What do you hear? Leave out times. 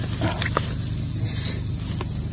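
Plastic greenhouse film crinkling and rustling as gloved hands pull and tuck it, with scattered light clicks, over a steady high hiss.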